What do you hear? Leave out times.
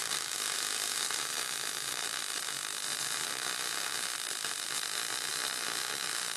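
MIG welding arc on a beveled steel butt joint, an ESAB Fabricator welder laying a continuous bead as the torch is woven in a triangle pattern.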